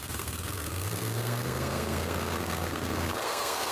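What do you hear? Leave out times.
Drag-race Mustang's V8 run hard on a hub dyno.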